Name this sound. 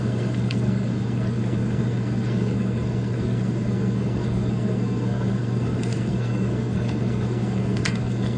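screwdriver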